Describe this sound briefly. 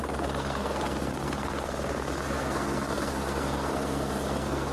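Sheriff's patrol helicopter running close by.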